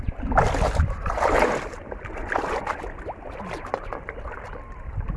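Water sloshing and splashing as a person wades waist-deep through a weedy pond, with two louder bursts of splashing, about a half and one and a half seconds in.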